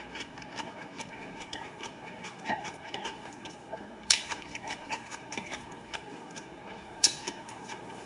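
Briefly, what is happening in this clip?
Close-miked eating of spicy cold noodles with young radish kimchi (yeolmu bibim-myeon).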